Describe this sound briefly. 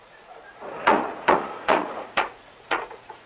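Hammer blows on wooden framing.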